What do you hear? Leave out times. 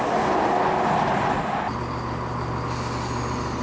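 A CrossCountry Voyager rushing past at speed. After a sudden cut, a Class 170 Turbostar diesel multiple unit hums at the platform.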